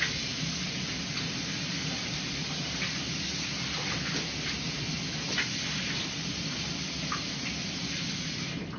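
Kitchen tap running steadily into a sink while things are washed under it, with a few light knocks. The water is shut off near the end.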